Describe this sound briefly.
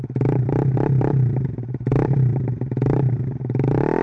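Yamaha R15's single-cylinder engine running loud through an aftermarket SC Project slip-on muffler, revved in repeated short throttle blips that rise in pitch and fall back to idle.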